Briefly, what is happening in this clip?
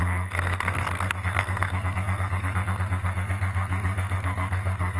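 Four electric motors of a large RC flying boat driving their propellers at takeoff power: a loud steady drone that pulses regularly.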